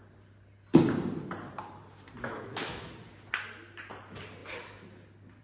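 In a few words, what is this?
table tennis ball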